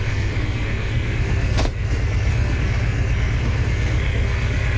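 Diesel locomotive running under way, heard inside the driving cab: a steady deep engine rumble over the noise of the train on the track. A single sharp knock comes about two seconds in.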